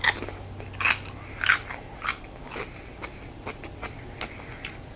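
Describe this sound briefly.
A person biting into and chewing a whole raw cucumber: irregular sharp crunches throughout.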